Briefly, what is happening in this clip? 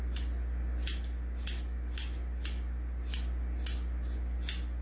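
Grooming scissors snipping a Bichon/Shih-Tzu's coat.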